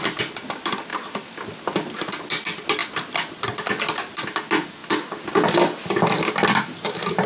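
Irregular light clicks and taps of a metal crochet hook against the plastic pegs of a Rainbow Loom as rubber bands are pushed back and lifted onto the next peg.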